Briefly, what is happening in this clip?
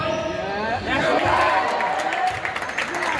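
Basketball being dribbled and bounced on a wooden sports-hall floor, with players' shouts over it, echoing in the large hall.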